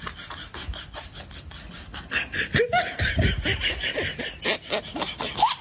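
A person laughing in quick repeated bursts, breaking into louder laughter with rising and falling pitch a little over two seconds in.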